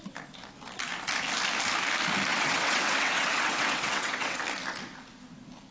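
Congregation applauding. It starts about a second in and dies away after about four seconds.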